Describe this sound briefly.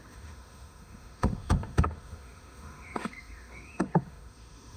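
Large knife blade being driven into and levered through the tin lid of a can of condensed milk.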